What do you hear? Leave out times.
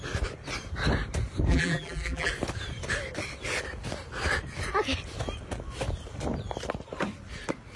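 A child panting hard while running with a phone in her hand, with footsteps and the knocks and rumble of the phone being jostled. There are short breathy vocal sounds between the breaths.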